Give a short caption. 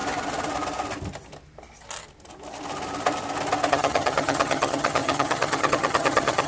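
Domestic sewing machine stitching a seam along a zipper through several fabric layers.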